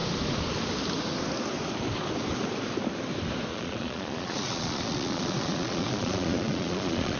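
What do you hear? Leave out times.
Sea surf breaking and washing in over a pebble-and-boulder beach.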